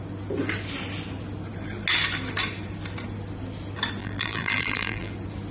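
Hard plastic tumbler, lid and straw being handled: a few sharp clicks and taps, the loudest about one and a half seconds in, then a quick run of clicks near the end as the lid is taken off.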